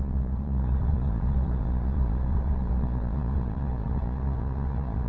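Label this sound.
truck engine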